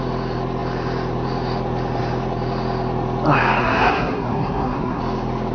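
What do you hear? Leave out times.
Kawasaki ZX-6R inline-four engine idling steadily.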